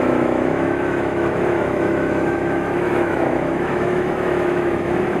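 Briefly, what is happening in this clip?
ATV engine running steadily at an even pitch, heard from on board the machine as it rides a rocky dirt trail.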